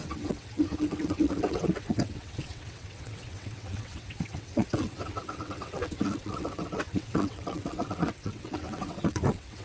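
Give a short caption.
Large fabric scissors snipping through blouse cloth in irregular cuts, mixed with cloth rustling and sliding as the pieces are handled, with scattered sharp clicks.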